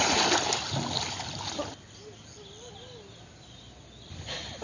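Water splashing and sloshing, fading over the first two seconds and then cutting off. After that the water is quiet and a faint wavering animal call is heard.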